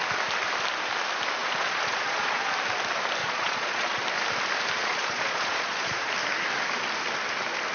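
Large audience in a concert hall applauding, a steady, dense clapping that holds at an even level throughout.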